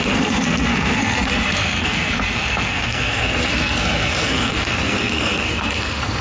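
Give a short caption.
N gauge model Class 57 diesel locomotive running along the track with its train: a faint, steady mechanical running sound with a few light clicks from the wheels over the rail joints and points, gradually fading.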